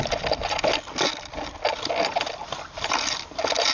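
Footsteps on dry dirt ground, an irregular run of scuffs and sharp clicks.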